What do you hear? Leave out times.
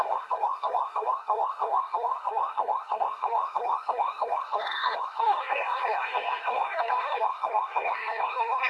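Fire engine siren sounding a fast yelp.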